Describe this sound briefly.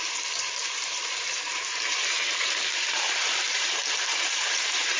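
Chicken escalopes sizzling steadily as they fry in hot browned butter in an enamelled cast-iron casserole.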